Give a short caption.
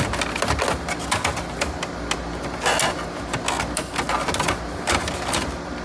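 Irregular clicks and knocks of a double-DIN stereo and its dash mounting kit being pushed and shifted in the dash opening while it is lined up.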